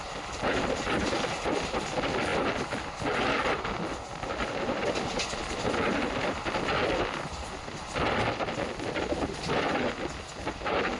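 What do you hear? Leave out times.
ICF passenger coach of an Indian express train running at speed: a loud, continuous rumble with irregular clattering of wheels over the track and rushing air.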